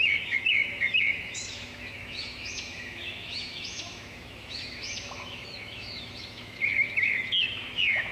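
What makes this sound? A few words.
birds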